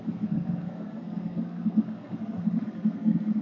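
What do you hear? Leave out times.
A steady low hum with an uneven, fluttering level.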